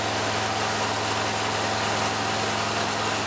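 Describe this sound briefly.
Kohler engine of a John Deere 212 garden tractor running just after starting, at a high, busy pitch.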